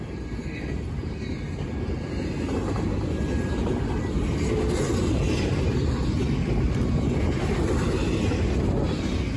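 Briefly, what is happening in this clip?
Nathan K5HL five-chime horn on a BNSF ET44C4 locomotive sounding the close of a grade-crossing signal: the tail of a long blast, a short blast.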